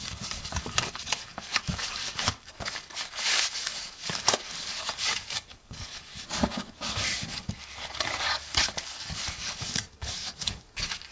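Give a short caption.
Cotton-gloved hands handling and folding a black mesh fabric sleeve, making soft, irregular rustling and scratchy crinkling.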